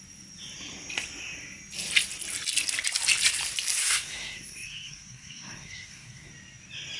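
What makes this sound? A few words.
hose water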